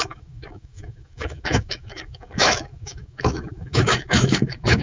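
Plastic poly mailer crinkling and rustling in short irregular bursts as hands pull it open and draw out a clear plastic zip-lock bag.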